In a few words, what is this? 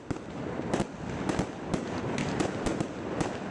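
fireworks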